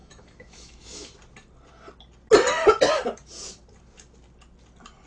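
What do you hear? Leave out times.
Utensils clicking and clinking against bowls and the griddle plate during a meal, in scattered sharp taps.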